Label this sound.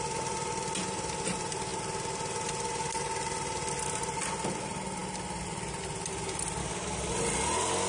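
scooter engine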